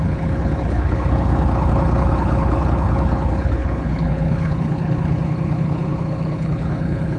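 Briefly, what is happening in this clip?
Volvo FM450 tractor unit's 13-litre straight-six diesel idling steadily.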